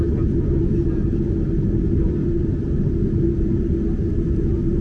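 Cabin noise inside a Boeing 747-8 taxiing on the ground: a steady low rumble from its four GEnx-2B engines at taxi power and the rolling airframe, with a steady hum running through it.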